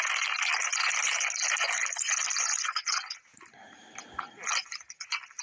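Crinkling of a foil snack-chip bag of Funyuns being handled and reached into for about three seconds, then a shorter, lower crunch of a Funyuns onion ring being bitten and chewed.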